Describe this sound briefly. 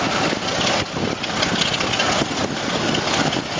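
Class 26 diesel-electric locomotive's Sulzer six-cylinder engine working ahead of a moving train, mixed with steady wheel-on-rail running noise and wind rushing past an open carriage window. A thin, steady high whistle runs above it and drifts slightly lower.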